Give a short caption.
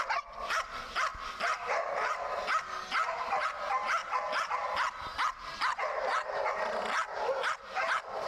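A large group of dogs barking nonstop, many barks overlapping in quick succession.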